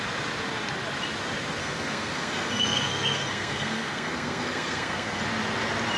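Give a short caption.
Tram approaching along its track with road traffic passing, heard as a steady street rumble.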